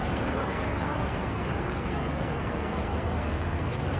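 An insect chirping in a steady, evenly spaced high-pitched pulse, about five chirps a second, over the low hum of street traffic.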